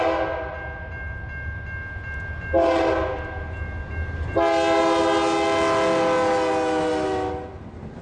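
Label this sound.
train horn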